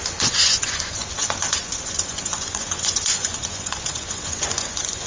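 Wood fire in a fireplace crackling: irregular sharp snaps and pops, the loudest a little over three seconds in.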